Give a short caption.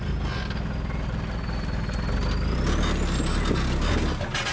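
Off-road jeep's engine labouring and revving up and down as it crawls over rough ground, with a high whine that rises and falls with the revs.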